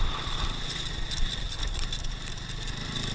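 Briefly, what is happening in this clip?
Two-wheel-drive off-road motorcycle engine running, its pitch rising and falling as the throttle changes.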